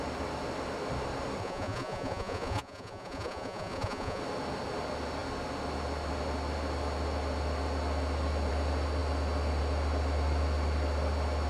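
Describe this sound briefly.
Akira-Seiki Performa V4 CNC vertical machining center running, a steady mechanical noise with a constant high whine and a low hum that comes and goes.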